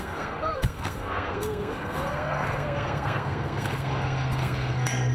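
A long-handled hoe chopping and scraping into dry, dusty dirt: a run of rough scrapes and dull strikes. A low steady hum joins about halfway through.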